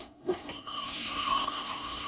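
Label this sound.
clarinet mouthpiece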